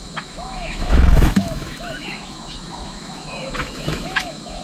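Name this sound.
myna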